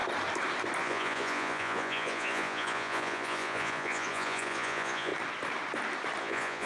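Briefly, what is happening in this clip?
Congregation applauding, many hands clapping steadily.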